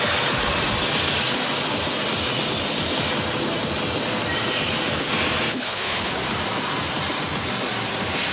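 CNC laser cutting head cutting through metal plate: a steady hiss from the cutting and its gas jet, with a brief dip a little over five and a half seconds in.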